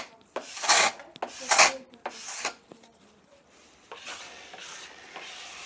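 Scraper drawn along the base of a Fischer cross-country ski, stripping off the factory transport paraffin wax with light pressure. Four short scraping strokes about a second apart, then a fainter, longer scrape.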